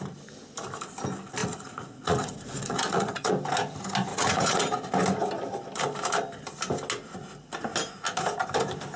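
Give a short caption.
Irregular clicks, taps and rattles of hands handling circuit boards, connectors and wiring inside an open metal instrument chassis, as a part is refitted and cables are plugged back in.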